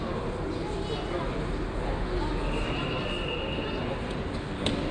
Gare d'Aix-en-Provence TGV, Aix-en-Provence, France - hall ambience, walk
TGV train station ambience, Saturday morning, people waiting for departure
11 January 2014, ~08:00